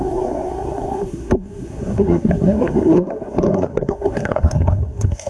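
Metal detector target tones sounding underwater as the coil is swept slowly over river rocks: a steady tone for about two seconds, then a lower tone for about another second. Knocks and a muffled rumble come from the coil and shaft bumping among the stones. The signal comes from a Civil War Schenkl artillery shell buried in the rocks.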